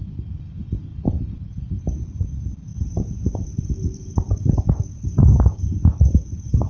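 Irregular soft thumps and taps, coming thicker in the second half, as a kitten rolls, pounces and bats at a feather wand toy on a tiled floor.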